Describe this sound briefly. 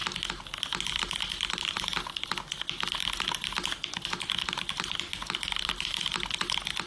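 Continuous fast typing on a custom zekk.works Ogre WKL mechanical keyboard with lubed Cherry Hyperglide Black linear switches on a polycarbonate half plate and GMK keycaps.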